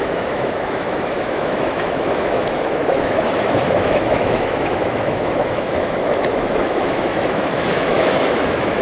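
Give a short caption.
Sea surf washing and breaking over shoreline rocks.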